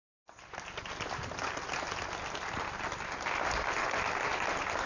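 Audience applauding, a dense patter of many hands clapping that starts about half a second in and grows louder about three and a half seconds in.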